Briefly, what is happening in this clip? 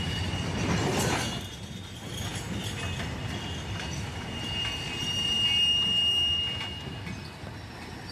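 Empty cement-clinker freight wagons rolling slowly past on the rails: a steady rumble with high-pitched wheel squeals that come and go several times.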